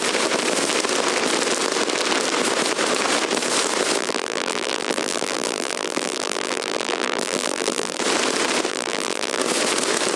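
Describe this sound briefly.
Fireworks crackling in a dense, continuous stream of rapid small pops, steady in loudness, with no single big bang standing out.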